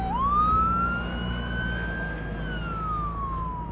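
Emergency vehicle siren wailing: one slow falling tone that sweeps sharply back up about half a second in, holds high for about two seconds, then slowly falls again.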